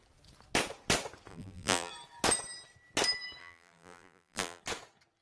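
Rapid pistol fire on a practical shooting stage: about seven shots, several in quick pairs, with steel plate targets ringing after hits in the middle of the string.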